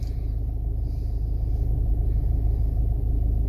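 A car's engine idling, heard as a steady low rumble inside the cabin.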